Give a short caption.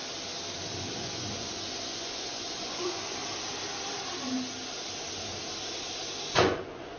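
CNC router machinery giving a steady hiss.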